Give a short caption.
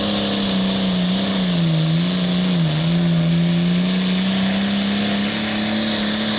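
An International Harvester 1066 Limited Pro Stock pulling tractor's turbocharged diesel at full throttle, hauling the weight sled down the track.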